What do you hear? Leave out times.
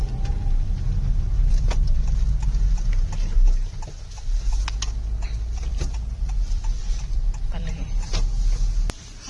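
Steady low rumble inside a moving car's cabin as it drives on a wet road, with scattered light ticks.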